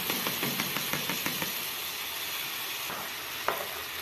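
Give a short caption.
Diced potatoes and onion sizzling in oil in a frying pan, a steady hiss with a few short sharp clicks.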